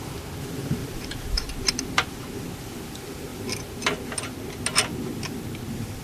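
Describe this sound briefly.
Scattered light metallic clicks and clinks of hardware and hand tools being handled inside a pole-mounted distribution transformer's tank, irregularly spaced, over a steady low background rumble.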